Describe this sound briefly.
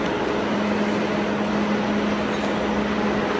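Pouch-bag sticker labelling machine running with a steady mechanical hum and a constant low tone.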